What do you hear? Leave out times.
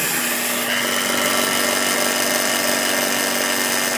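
Belt sander running steadily while the knife's fiber handle scales are pressed against the moving belt and ground down. The grinding tone shifts a few times as the work is pressed on and moved.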